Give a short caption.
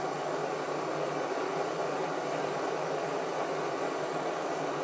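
Jeweller's soldering torch hissing steadily as its flame heats the inside of a ring to draw the solder through the joint.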